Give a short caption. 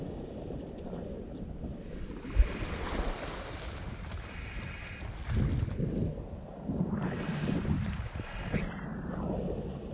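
Shallow seawater sloshing and lapping around rocks close to the microphone, with wind rumbling on the mic.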